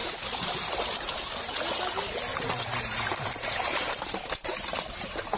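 Water splashing and trickling steadily, with many small splashes, as fish thrash in a seine net being drawn in through shallow water.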